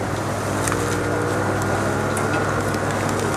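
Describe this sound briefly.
Boat engine running steadily, a low hum, with wind buffeting the microphone.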